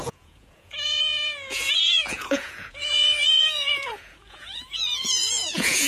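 A cat yowling: three long, loud meows, each sliding down in pitch at the end, followed near the end by a harsh, noisy rasp.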